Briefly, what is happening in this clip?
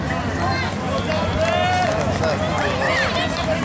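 Overlapping shouts and calls from several voices across an open sports field, over a steady low background noise.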